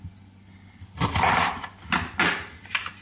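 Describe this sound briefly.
A knife cutting a lime in half on a plastic cutting board: a few short knocks.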